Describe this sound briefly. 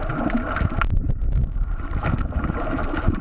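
Underwater noise as picked up by a camera held underwater: a steady, muffled rush and rumble with a constant hum and fine crackling.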